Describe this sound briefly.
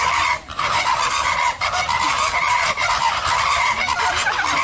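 A flock of greater flamingos honking continuously, many goose-like calls overlapping in a dense chatter, the calling that goes with their group courtship display.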